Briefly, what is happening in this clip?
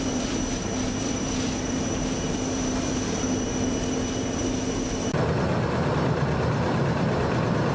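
Airless paint sprayer running steadily, a constant mechanical drone with a held hum.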